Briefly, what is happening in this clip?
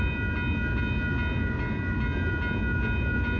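Union Pacific rock train's hopper cars rolling slowly over a grade crossing, a steady low rumble.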